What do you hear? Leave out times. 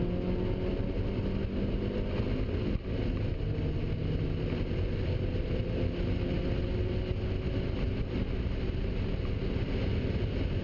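Mazda NC Miata's four-cylinder engine at speed on a race track, heard from inside the cabin.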